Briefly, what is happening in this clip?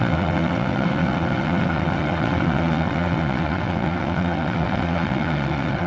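Tracked rice combine harvester running, its engine and machinery droning steadily and fading gradually as it moves away across the field.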